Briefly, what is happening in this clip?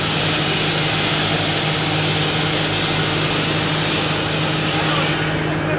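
Caterpillar 321D excavator's diesel engine running steadily under load while it digs soil.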